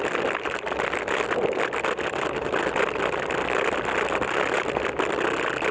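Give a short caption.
Steady riding noise from a bicycle-mounted camera in city traffic: wind on the microphone and the hum of surrounding cars and tyres, swelling slightly late on.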